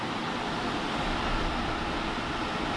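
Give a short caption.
Portable air conditioner running on high fan, a steady rush of air from its outlet vents.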